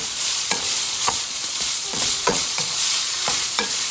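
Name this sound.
frying meat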